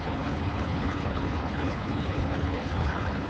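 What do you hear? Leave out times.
Meitetsu 3150 series electric train running at a steady speed, heard from inside the car: an even rumble of wheels on rail with a steady hum.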